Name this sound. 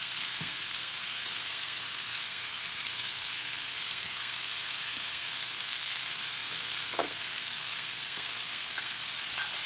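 frying food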